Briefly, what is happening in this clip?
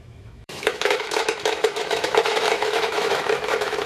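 Nutri-Grain cereal poured from its plastic bag into a plastic Tupperware container.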